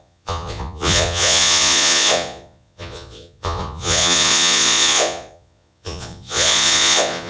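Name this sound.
cordless drill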